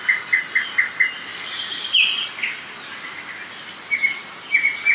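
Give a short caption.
Songbird singing: varied phrases of fast trills and repeated high chirps, broken by a few short pauses.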